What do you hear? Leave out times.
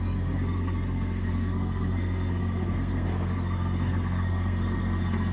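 CAT D8T crawler dozer's diesel engine idling steadily, a constant low hum.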